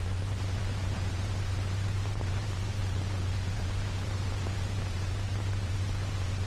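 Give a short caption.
Steady hiss and low hum of an old film's optical soundtrack, with two faint clicks.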